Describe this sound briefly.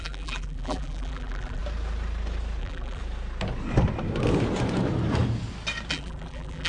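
Scrap items being handled and loaded into the back of a van, with a few sharp clicks.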